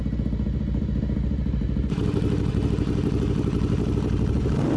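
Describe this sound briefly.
Ducati Scrambler's air-cooled L-twin idling through an Akrapovic R6 slip-on exhaust remade for the bike.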